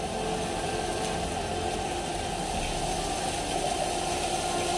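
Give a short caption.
A pan of chicken, onions and rice sizzling steadily on the stove. A few knocks against the metal pan.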